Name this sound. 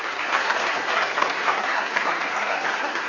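applause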